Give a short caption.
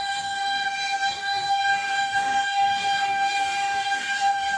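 Steam locomotive whistle blown for a level crossing in long blasts.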